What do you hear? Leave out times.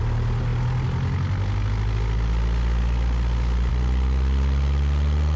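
Cessna 172's piston engine and propeller running at low taxi power.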